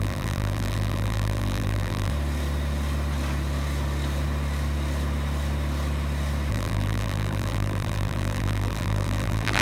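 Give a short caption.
Vermeer D16x20 Series II horizontal directional drill's diesel engine running steadily.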